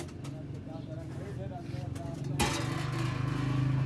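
Background voices with a few faint bird chirps, then a sharp metallic clank of stainless-steel cookware about two and a half seconds in, with a low steady hum behind it.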